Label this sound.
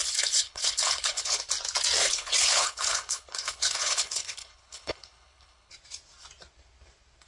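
booster pack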